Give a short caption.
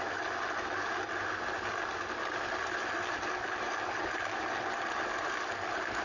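Countertop blender motor switching on abruptly and running steadily, grinding dried chiles, garlic and whole spices in oil, with no water, into a thick paste.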